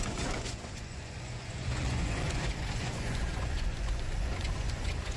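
Diesel truck engine and road noise heard inside the cab while driving, a steady low rumble that gets louder about one and a half seconds in.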